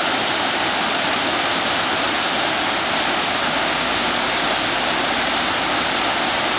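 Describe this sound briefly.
Small waterfall cascading over rocks.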